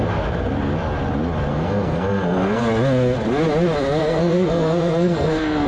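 Off-road motorcycle engine heard on board, revving up and down constantly as the throttle is worked. Its pitch climbs highest about halfway through, then drops back.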